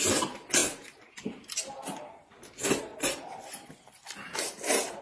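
People slurping and chewing noodles eaten with chopsticks: a run of loud, irregular slurps, one every half second to a second.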